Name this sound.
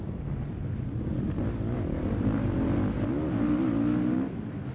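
motorcycle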